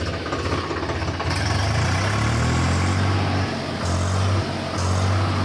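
Swaraj 735 FE tractor's three-cylinder diesel engine running, its note rising about one and a half seconds in and then holding steady, with two brief dips near the end.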